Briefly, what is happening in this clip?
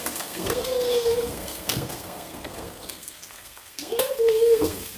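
Eggs and sliced meat frying in a nonstick pan, a steady sizzle broken by clicks and scrapes of a wooden spatula.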